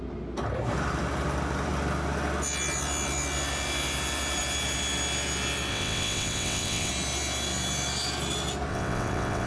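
Table saw cutting into the end of a board held upright in a tenoning jig. It gets louder about half a second in, is loudest with a high whine from about two and a half to eight and a half seconds in, then eases somewhat.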